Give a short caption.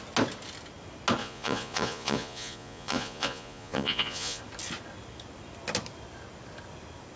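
Hammer blows on the alternator of a Kohler 14RESA generator: about two dozen short, sharp knocks, mostly in quick runs of three to five with brief pauses between.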